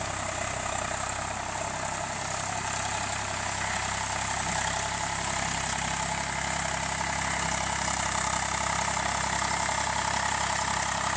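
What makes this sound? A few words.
tractor engine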